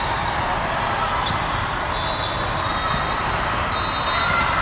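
Volleyball rally: the ball being struck and players moving on the sport court, over the steady din of a large, crowded hall. The din grows a little louder near the end.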